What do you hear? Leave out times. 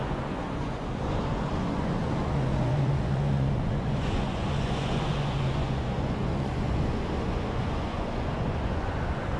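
Small waves breaking and washing up a sand-and-stone shore in a steady, continuous surf, with wind on the microphone.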